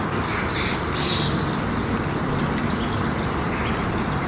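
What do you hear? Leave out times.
Distant birds chirping now and then against a steady hiss.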